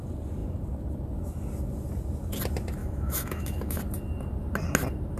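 Low steady rumble inside a car, with a run of irregular sharp clicks and scrapes from about two and a half seconds in.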